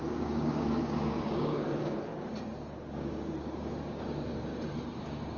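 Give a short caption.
Bangladesh Railway intercity passenger coaches rolling past close by: steady wheel-on-rail rumble with the clickety-clack of wheels striking rail joints, and a steady low hum underneath.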